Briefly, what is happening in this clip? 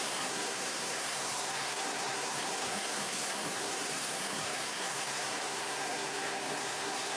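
A motor-driven machine running steadily: a constant hum with several fixed tones under an even hiss.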